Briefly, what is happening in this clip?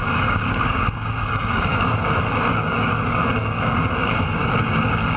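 Motorcycle riding at a steady cruising speed on the open road: a constant low engine drone under rushing wind noise.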